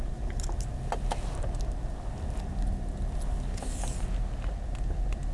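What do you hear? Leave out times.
A car engine idling steadily at a standstill, heard from inside the cabin as a low hum. A few light clicks and rustles come from a ketchup packet and burger wrapper being handled.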